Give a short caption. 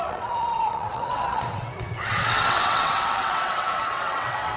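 Players and spectators shouting and cheering in a gymnasium during a volleyball rally, with the ball being hit and sneakers squeaking on the hardwood court.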